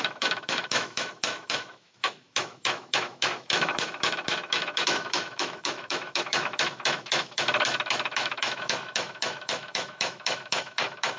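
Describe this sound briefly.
Claw hammer driving nails through slats into a wooden roof frame.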